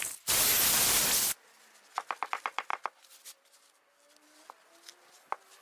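Corded electric drill with a carving bit grinding into a wooden staff: a loud, steady hiss that dips briefly just before half a second in and stops about one and a half seconds in. Then a quick run of about eight light clicks, and a power tool starts up loud again near the end.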